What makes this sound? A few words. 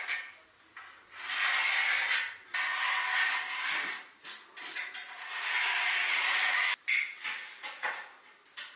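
scraping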